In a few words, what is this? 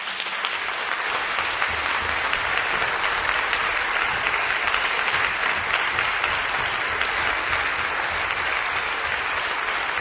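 applause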